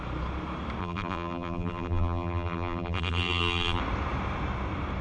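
Honda Vario 125 scooter riding through slow traffic, with a steady engine and wind rumble. A vehicle horn beeps once, briefly, about three seconds in.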